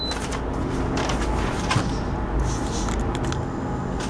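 A short high beep about a quarter second in as the Instant Pot electric pressure cooker is plugged in and powers up, over a steady low background hum, with a few light clicks.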